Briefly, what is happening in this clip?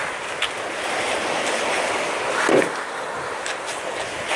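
Small waves breaking and washing up a sandy beach.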